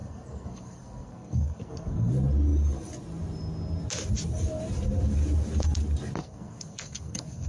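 Renault Kadjar's engine heard from inside the cabin while driving, a low rumble that builds about one and a half seconds in and swells again midway as the car pulls along. A few sharp clicks sound in the middle.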